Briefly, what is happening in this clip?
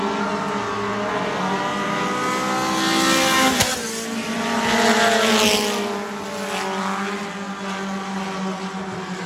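Several dirt-track race car engines running hard around the oval in a heat race, their pitches rising and falling as they go into and out of the turns.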